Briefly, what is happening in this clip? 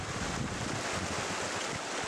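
Glacial meltwater stream rushing over the ice in a steady, even hiss.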